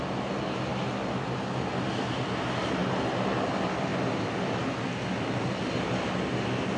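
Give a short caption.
Bombardier Q400 turboprop taxiing, its two Pratt & Whitney PW150A engines and six-bladed propellers running steadily: a continuous drone made of several even propeller tones, with a thin high whine above it.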